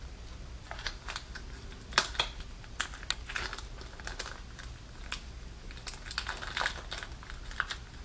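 Small clear plastic zip-lock bag crinkling as it is handled and opened by hand, a run of irregular crackles.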